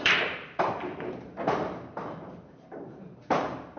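Pool break shot: the cue tip strikes the cue ball, then a loud sharp crack as it smashes into the rack. The scattered balls follow with a string of knocks off each other and the cushions, one more loud knock about three and a half seconds in.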